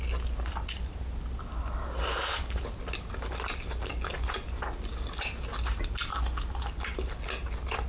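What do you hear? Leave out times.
Close-miked chewing and biting of budae jjigae (ham, sausage and cheese in spicy broth): a steady run of small wet mouth clicks.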